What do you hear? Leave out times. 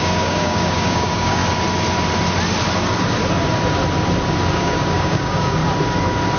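Motorboat running at speed: a steady rush of wind over the microphone and churning wake water, with the boat's engine droning underneath.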